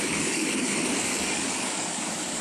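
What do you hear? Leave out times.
Mountain river running over small rock cascades and pools.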